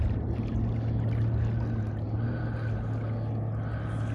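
A boat's motor running steadily, a low even hum, with water noise.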